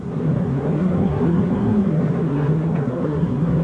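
Steady, even rushing drone of an airplane in flight, with no distinct engine tone or separate events.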